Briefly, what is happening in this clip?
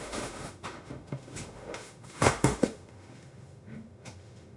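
Handling noises from a cardboard shipping case being moved and turned on a table mat.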